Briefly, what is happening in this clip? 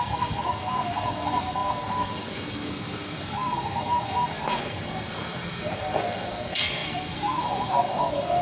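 A bird calling in three wavering, warbled phrases, with a few sharp clicks in between.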